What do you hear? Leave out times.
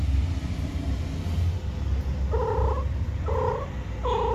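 Domestic cats: a steady low purring rumble, with six short low cries spread through.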